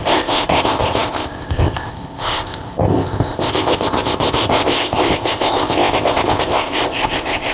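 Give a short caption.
A hand brush scrubbing a carpeted car floor mat in rapid back-and-forth strokes, working a sprayed-on carpet cleaner into the fibres.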